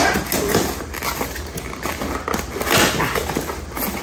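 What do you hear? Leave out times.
Handling noise as a cardboard box and its packaging are opened.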